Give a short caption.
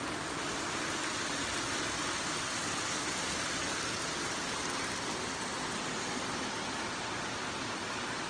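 Several Lionel O-gauge toy trains running on three-rail metal track: a steady rumble of wheels and electric motors.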